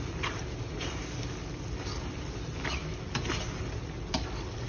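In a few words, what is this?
stirring food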